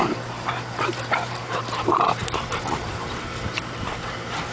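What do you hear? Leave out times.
Two Irish setters, a young puppy and an adult, play-fighting, giving scattered short high-pitched cries and whimpers.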